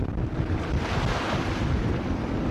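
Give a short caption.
Wind buffeting the microphone over the wash of the sea, with a steady low rumble underneath and a few louder rushes of water noise.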